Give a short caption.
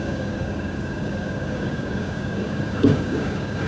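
Metal starter-motor parts, the planetary reduction gears and their housing, clinking and knocking as they are handled.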